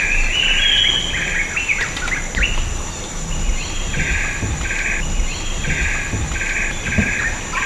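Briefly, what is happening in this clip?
Forest ambience.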